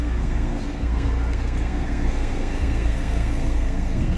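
Urban street ambience dominated by the steady low rumble of a motor vehicle's engine running nearby.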